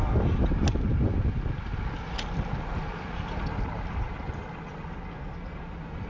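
Steady low rumble of wind and the boat's motion on the microphone aboard a small inflatable boat, with two sharp clicks, about half a second in and again about two seconds in.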